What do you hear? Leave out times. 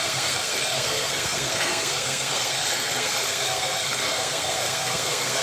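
Steady, even hiss with a faint hum under it, the constant background noise of a kitchen.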